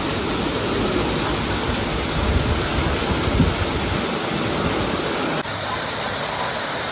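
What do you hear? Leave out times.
Heavy rain falling steadily, with runoff pouring off the edge of a corrugated metal roof onto the flooded lane below.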